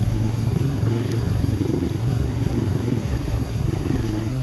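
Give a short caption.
Lake water lapping the shore under a steady low rumble, with a few faint ticks scattered through it.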